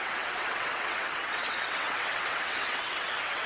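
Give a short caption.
Large banquet audience applauding, a steady dense clapping that holds through the whole stretch.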